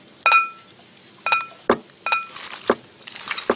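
Glass mixing bowl clinking three times, each with a short bright ring, as a hand and beer glass knock against it. Between the clinks come dull thumps and a soft squelch of a hand mixing thick, sticky fritter batter in the bowl.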